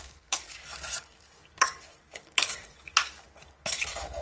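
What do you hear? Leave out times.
Bamboo-shoot salad being stirred and tossed after the last herbs and toasted rice go in: irregular scrapes and clinks of a utensil against the bowl, with wet rustling of the mixed food.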